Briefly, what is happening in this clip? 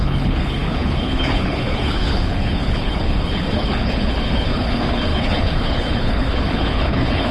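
Steady city traffic noise: vehicles running on nearby streets.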